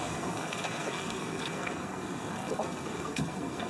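Steady wash of seawater lapping and splashing against the side of a dory, with a few faint clicks.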